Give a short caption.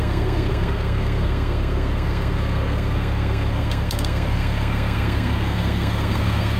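Semi truck's diesel engine idling steadily, a constant low rumble heard from inside the cab.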